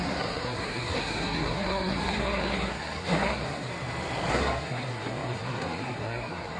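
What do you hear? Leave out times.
Heavy diesel engine of a Tatra 8x8 trial truck running under load as it crawls over rough sand-pit ground, with a high whine that slowly falls in pitch.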